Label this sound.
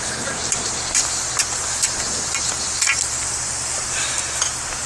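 metal rod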